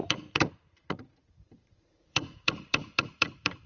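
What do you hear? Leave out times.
Steel claw hammer tapping the top of an Estwing Nail Jack nail-pulling plier, metal on metal, driving its jaws into the wood under the head of a small finishing nail.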